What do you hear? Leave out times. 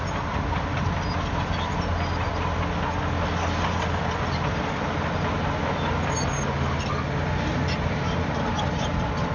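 Crawler bulldozer's diesel engine running steadily, with the steel tracks giving off short high squeaks and rattles as it works.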